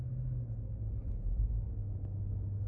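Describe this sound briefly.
Car driving, heard from inside the cabin.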